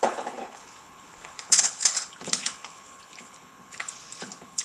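A clear plastic spoon stirring a thick, creamy chicken pot pie filling in a stainless steel mixing bowl, with irregular clicks and scrapes against the metal. A knock about a quarter second in.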